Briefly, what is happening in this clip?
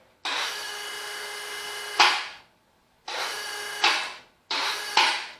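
Electric hoist lowering a tractor engine in short bursts of its motor.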